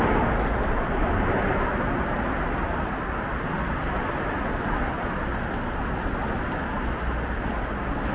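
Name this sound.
road traffic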